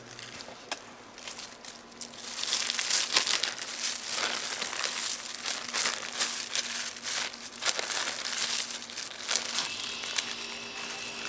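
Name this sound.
plastic wrap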